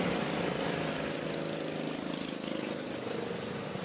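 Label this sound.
engine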